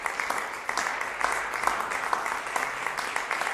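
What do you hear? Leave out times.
Audience applauding.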